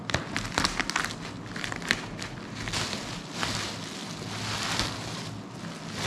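Plastic bubble wrap crackling and rustling as it is cut open with scissors, with sharp clicks for the first couple of seconds, then a denser crinkling as a box is pulled out of the wrap.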